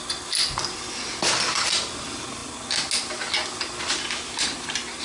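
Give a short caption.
Scattered light clicks and taps of plastic parts and hand tools being handled as motorcycle fairing pieces are fitted back together, with a few sharper knocks among them.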